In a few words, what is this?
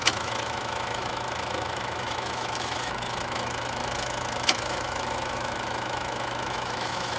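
hum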